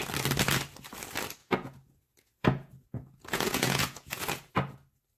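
A deck of oracle cards being shuffled by hand: two long bursts of shuffling, with a few sharp taps of the cards between them.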